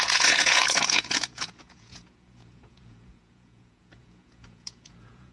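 Foil wrapper of a Topps Chrome trading-card pack crinkling loudly for about a second and a half as the pack is opened, then scattered soft clicks and rustles of the cards being pulled out and thumbed through.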